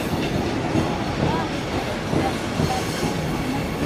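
Electric train moving through the station, a steady running noise of wheels on rails.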